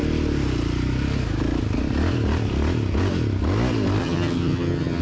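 ATV engine running under way on a rough trail, the revs rising and falling repeatedly, with clattering and rattling from the machine over bumps.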